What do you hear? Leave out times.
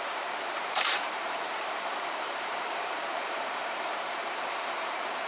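1990 Heil gas furnace running with its burners lit: a steady hiss.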